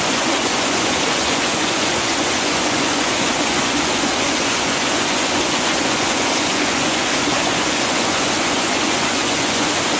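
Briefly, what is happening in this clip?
Steady, unbroken rush of flowing water from a mountain stream.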